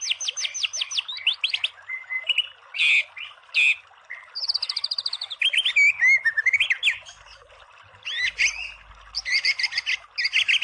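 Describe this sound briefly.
White-rumped shama (murai batu) singing: varied whistled phrases broken by long, fast buzzing trills, the rapid-fire 'tembakan' bursts, over a steady hiss.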